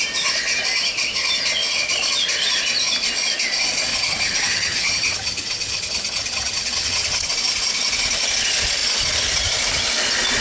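Live-steam garden railway locomotive running, its exhaust chuffing in fast, even beats over a hiss of steam. A low rumble joins near the end as it passes close.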